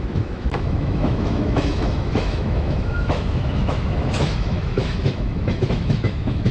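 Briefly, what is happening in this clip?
Indian Railways express train's coaches running along the track, wheels clattering over the rails, heard from an open coach doorway.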